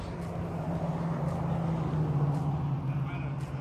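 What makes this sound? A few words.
car engine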